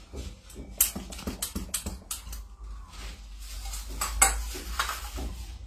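Scattered clicks and light clatter of plastic cupping cups and a hand suction pump being handled, loudest a little over four seconds in.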